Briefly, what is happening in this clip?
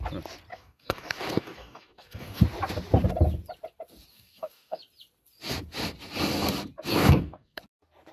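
Chickens clucking.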